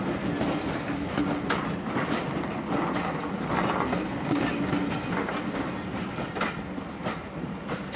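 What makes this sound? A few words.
train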